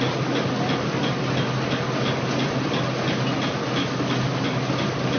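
Burrell 7nhp single-crank compound traction engine driving a Marshalls threshing machine by belt: a steady running hum with an even light ticking about three times a second.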